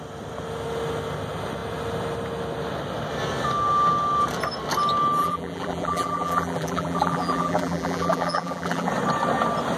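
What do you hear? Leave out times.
Link-Belt 210LX hydraulic excavator running, its diesel engine and hydraulics working steadily as the machine moves.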